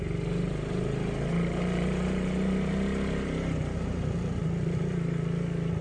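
Motorcycle engine running steadily on the move, its pitch rising slightly about a second in and easing back a couple of seconds later.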